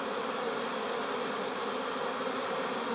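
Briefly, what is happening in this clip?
Many honeybees buzzing as they fly in and out at a hive entrance, a steady, unbroken hum.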